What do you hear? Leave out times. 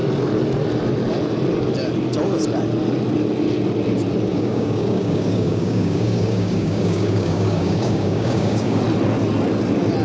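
Several 350-class inboard racing hydroplanes running at speed, their V8 engines a loud, steady drone with several engine notes overlapping.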